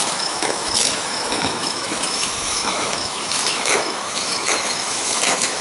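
Red Devon cattle cropping grass close by: irregular, sharp tearing and crunching sounds as they pull up and chew mouthfuls of grass, over a faint steady chirping of insects.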